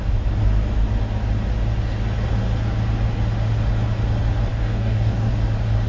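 Steady engine drone and road noise inside the cab of a Kia manual-transmission truck cruising in fourth gear at around 45–50 km/h.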